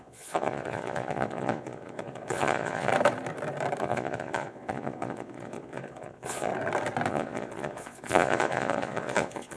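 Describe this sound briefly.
A ball rolling around the circular plastic track of a Turbo Scratcher cat toy, making a whirring rattle that comes in repeated surges and fades as the ball is batted along.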